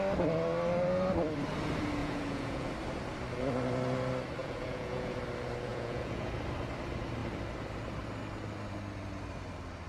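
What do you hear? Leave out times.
BMW S1000RR inline-four engine pulling hard.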